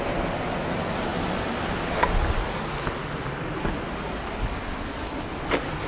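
Steady rush of the Shenandoah River's water running high in flood. A couple of sharp knocks from the camera being handled, about two seconds in and again near the end.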